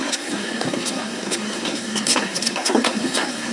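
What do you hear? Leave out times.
Steel trowel scraping and tapping wet cement mortar off a hawk and onto a concrete column, a run of irregular sharp clicks and scrapes.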